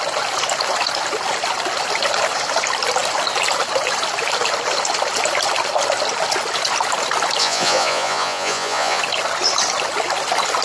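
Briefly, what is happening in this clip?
Shallow stream running over rocks, a steady rush of water.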